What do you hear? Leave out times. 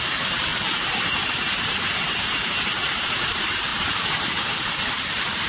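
Small waterfall splashing down a rock face into a shallow pool: a steady rush of falling water. A steady high-pitched drone of cicadas runs under it.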